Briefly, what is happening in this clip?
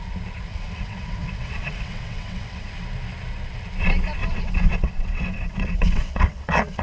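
Wind rumbling on an action camera's microphone during a low tandem paraglider glide.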